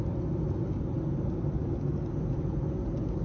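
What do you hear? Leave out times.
Steady rumble of an airliner in flight, engine and airflow noise heard from inside the passenger cabin.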